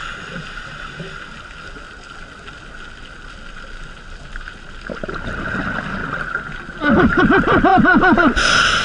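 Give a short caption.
Scuba diver breathing through a regulator.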